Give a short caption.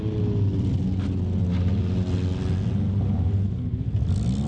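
Several stock compact cars' engines revving up and down at once in a demolition derby, their pitches rising and falling independently, with sharp bangs of cars smashing into each other at intervals.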